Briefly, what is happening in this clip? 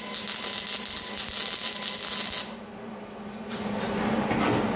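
Wire-feed welder arc crackling and sizzling as steel pipe is welded onto a steel grate frame.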